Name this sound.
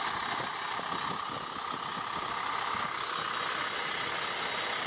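fire truck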